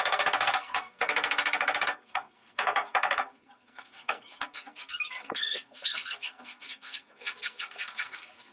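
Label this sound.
tamping pole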